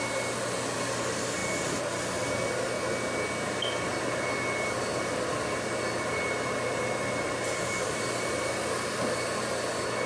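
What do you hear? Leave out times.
Carpet extraction machine's vacuum running steadily, sucking through the wand as it is drawn over the carpet, with a steady high whine over the rush of air.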